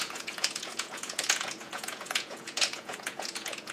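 Ice cubes rattling inside a cocktail shaker as it is shaken by hand: a fast, irregular clatter of sharp clicks.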